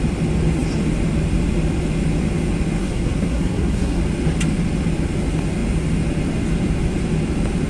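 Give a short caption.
Boeing 737-800 cabin noise at takeoff.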